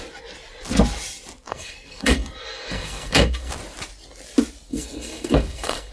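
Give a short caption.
Caravan washroom cabinet doors under the basin being opened and pushed shut.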